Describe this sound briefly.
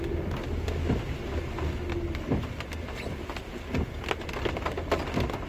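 Raindrops tapping irregularly on a car's windshield and roof, over the low steady hum of the car running and rolling slowly, heard from inside the cabin.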